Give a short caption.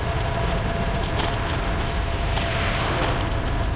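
Steady wind and road rumble from a camera carried on a moving bicycle.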